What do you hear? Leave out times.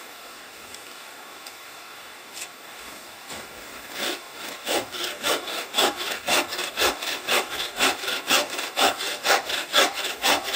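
Hand-made bow saw cutting through a dead standing tree trunk.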